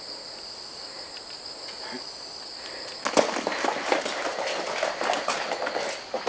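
Steady high-pitched insect buzz with a few faint steps; about three seconds in the buzz stops and quick, hurried footsteps on a hard floor take over.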